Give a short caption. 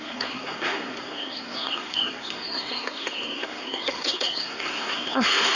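Small birds chirping, short high chirps scattered throughout.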